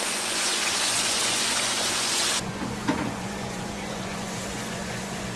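A steady, loud hiss that cuts off abruptly about two seconds in, leaving a quieter background with a low steady hum and a single knock.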